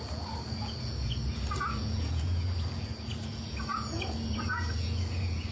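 Farmyard poultry giving three short calls, about one and a half, three and a half and four and a half seconds in, over a low rumble.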